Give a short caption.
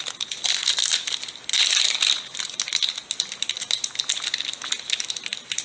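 Foil wrapper of a Pokémon trading card booster pack being opened by hand.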